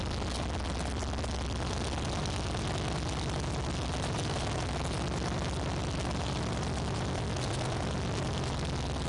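Harley-Davidson Dyna Wide Glide's V-twin engine idling steadily, so loud that the recording is pinned at full level.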